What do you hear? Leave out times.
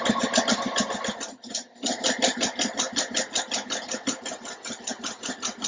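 Juki sewing machine stitching a quarter-inch seam through two fabric squares.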